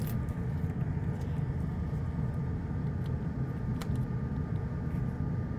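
Steady low hum of workbench equipment with a faint high whine over it, and a couple of light clicks, the sharpest about four seconds in.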